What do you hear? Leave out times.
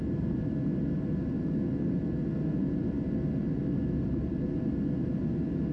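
Steady cabin noise of a Boeing 737-700 in its climb, heard from a window seat beside its CFM56-7B turbofan engine: a dense, even rumble with a few faint steady whining tones above it.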